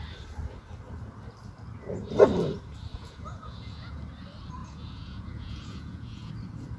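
A dog barks once, about two seconds in, a single loud call that drops in pitch, over faint steady background noise.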